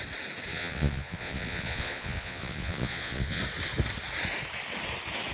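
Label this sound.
firework fountain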